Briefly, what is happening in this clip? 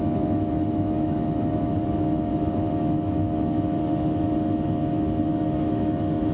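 Boeing 737-700's CFM56-7 turbofan engines at full takeoff thrust during the takeoff run, heard from the cabin as a loud, steady roar.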